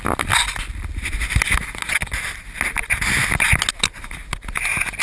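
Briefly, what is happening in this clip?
Handling and rubbing noise on a body-worn action camera's microphone during a rock scramble: a steady low rumble with many sharp knocks and scrapes.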